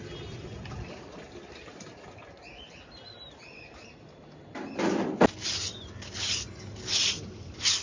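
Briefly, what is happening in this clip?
Water tray set down on concrete with a thud.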